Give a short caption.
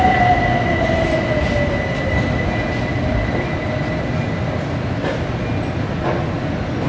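A BTS Skytrain electric train pulls into an elevated station and slows to a stop.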